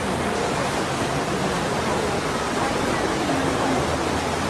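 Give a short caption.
Torrent of muddy floodwater from heavy rain rushing past: a steady, dense rush of water.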